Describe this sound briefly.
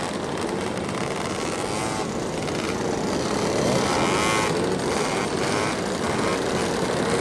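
Several two-stroke moped engines running at once as a group of mopeds rides past, their pitch rising and falling as riders rev and pass.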